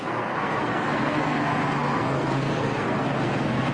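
Steady outdoor city street noise with traffic running throughout.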